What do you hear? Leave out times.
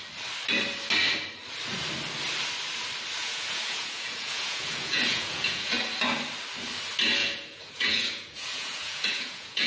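Metal spatula scraping and clanking irregularly against a wok as bean sprouts with salted fish and garlic chives are stir-fried, with steady sizzling underneath.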